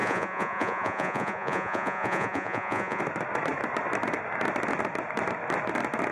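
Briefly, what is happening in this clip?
Wide starmine fireworks finale: a rapid, unbroken barrage of shells launching and bursting, dense overlapping bangs and crackle with no pause.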